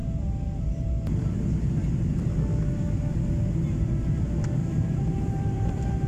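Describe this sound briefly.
Steady low rumble of an airliner cabin during descent to land: engine and airflow noise heard from a passenger seat.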